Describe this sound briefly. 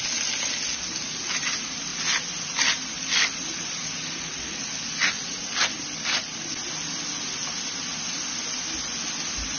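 Food sizzling in hot oil in a pan while being stirred.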